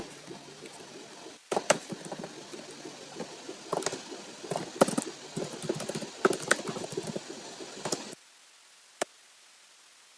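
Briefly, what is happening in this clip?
Typing on a computer keyboard: irregular runs of key clicks.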